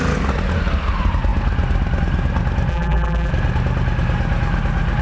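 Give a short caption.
2007 Yamaha V-Star 1300 Tour's fuel-injected, liquid-cooled 1300cc V-twin running through its stock exhaust at idle, a steady, healthy-sounding engine.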